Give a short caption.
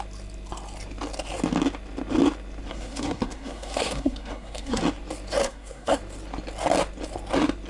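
Person biting and chewing freezer frost and ice chunks: many crisp, irregular crunches.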